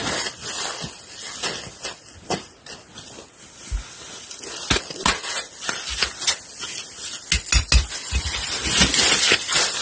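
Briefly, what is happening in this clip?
Hands scraping through gravel and handling loose stones, with a few sharp knocks of stone on stone.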